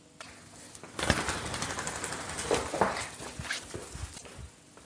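Soft rustling and light handling noises with a few faint knocks, as the camera is picked up and moved.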